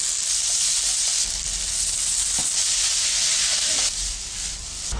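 Yakisoba noodles sizzling loudly in hot oil in a frying pan, then stir-fried with pork belly and cabbage. The sizzle drops off about four seconds in.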